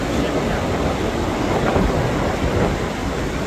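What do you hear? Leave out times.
Wind buffeting the microphone over the steady rush of breaking ocean surf, a continuous loud rumbling noise.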